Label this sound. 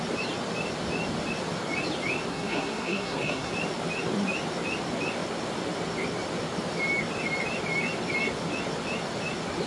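bird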